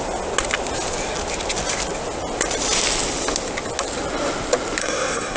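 Sharp plastic clicks from a trail camera being handled and unstrapped from a tree trunk: four distinct clicks spread over several seconds, with fainter ticks between them.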